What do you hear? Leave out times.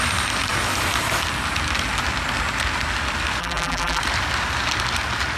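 Model freight train rolling past on its track.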